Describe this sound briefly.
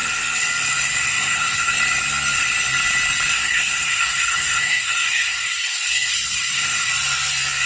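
Scattered light clicks and knocks.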